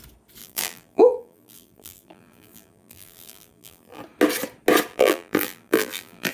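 Metal spoon scraping and knocking against a mixing bowl while scooping out wet apple filling. A couple of clicks come about a second in, one with a short ring, then a quick run of about seven sharp knocks near the end.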